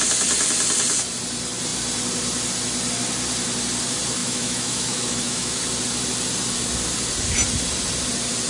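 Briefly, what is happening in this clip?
Belt sander running steadily, its motor humming under a constant hiss.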